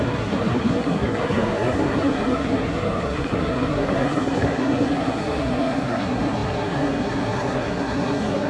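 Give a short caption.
Scania R124 truck's diesel engine running steadily, driving the hydraulics of its loader crane as the boom unfolds and extends.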